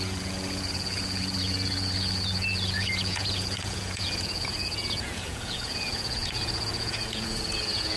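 Open-field ambience: a steady high insect drone over a low hum, with scattered short chirps and a few sharp clicks about halfway through.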